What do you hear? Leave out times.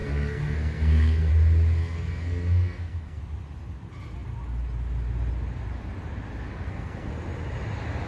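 A diesel locomotive hauling a passenger train approaches.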